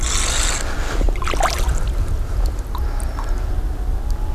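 Wind buffeting the microphone, heard as a steady low rumble, with a brief hiss about a quarter second in.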